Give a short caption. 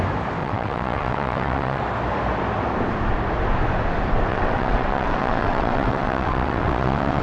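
Road traffic noise: a steady wash of passing vehicles with engine hum rising and falling.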